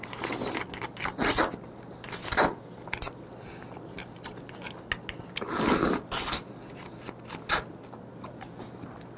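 Swimming crab being picked apart with chopsticks and eaten: scattered sharp cracks and clicks of shell and chopsticks, with chewing.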